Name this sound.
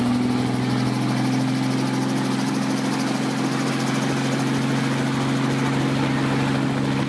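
helicopter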